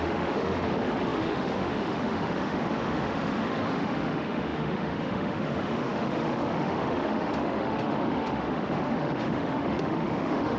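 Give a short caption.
Steady road traffic noise.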